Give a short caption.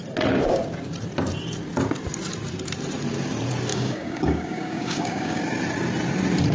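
Irregular light clicks, taps and a few sharper knocks as thin wire is cut with pliers and twisted by hand around a split wooden axe handle on a wooden bench.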